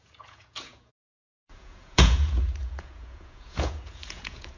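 Hands squishing slime: short wet pops in the first second, then, after a brief silent gap, a loud squelch about two seconds in and another near four seconds, over a low hum.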